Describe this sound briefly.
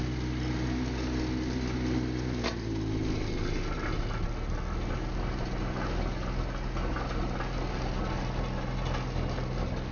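Wacker trench roller's diesel engine running steadily.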